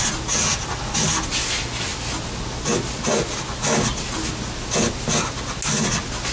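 Graphite pencil scratching on paper in a dozen or so short strokes, about two a second, drawing straight tread lines.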